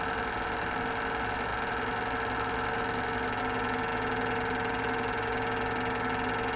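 Motion-picture film camera running: a steady mechanical whir with several held tones and a fast fine flutter.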